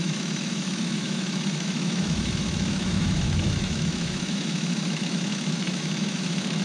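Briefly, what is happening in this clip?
2012 Kia Rio's GDI four-cylinder engine idling steadily while its cooling system is bled of air, the upper radiator hose being squeezed to work out the bubbles.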